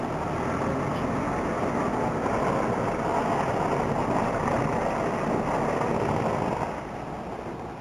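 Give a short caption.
Mercedes-Benz Actros 3341 truck engine heard from inside the cab, working under load over rough off-road ground.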